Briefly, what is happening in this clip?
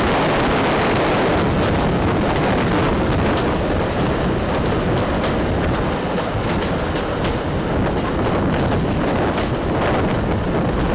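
Heavy wind buffeting on the microphone held out of a moving coach window, over the running noise of a train hauled by Class 46 'Peak' diesel locomotive D182.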